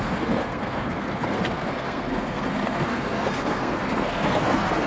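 Steady sloshing and splashing of water as African elephants wade through floodwater.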